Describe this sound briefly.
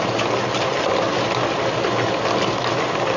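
Electric tabletop grinder running with its beater attachment churning thick urad dal batter in a stainless steel bowl: a steady motor hum under wet squelching, at the stage of beating the batter for bonda.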